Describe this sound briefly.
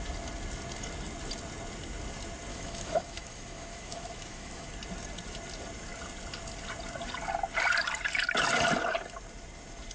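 Underwater ambience recorded by a camera in the sea: a steady hiss with a faint steady tone and scattered faint clicks.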